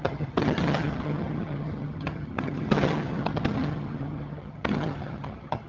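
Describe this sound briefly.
Beach fireworks display.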